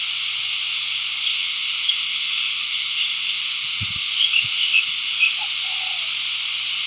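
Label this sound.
bird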